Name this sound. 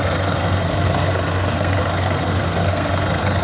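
tractor engine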